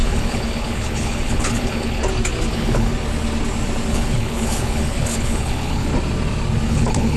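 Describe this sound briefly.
Farm tractor's diesel engine running steadily while driving a mounted crop sprayer across a field.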